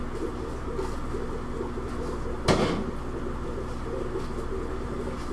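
Steady low hum of room noise with one sharp knock a little under two and a half seconds in.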